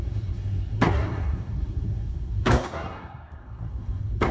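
Three pistol shots fired on an indoor range, spaced about one and a half to two seconds apart, each with a short echoing tail.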